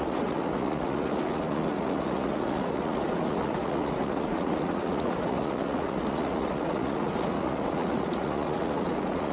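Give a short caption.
Steady rain falling, with water running off and scattered drops ticking.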